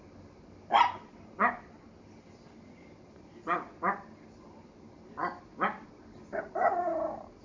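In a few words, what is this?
dog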